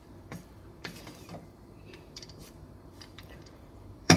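A wooden spatula stirring cooked rice in a nonstick pot: soft scrapes and light clicks, then a few loud knocks near the end.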